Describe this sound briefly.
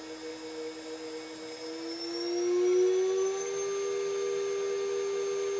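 CNC router spindle driven by a Huanyang VFD, running with a steady whine.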